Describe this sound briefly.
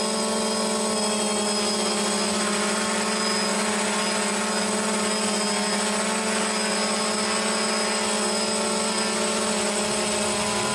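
DJI Phantom quadcopter's propellers whining: a steady, even drone hum with a high whistle above it that never changes.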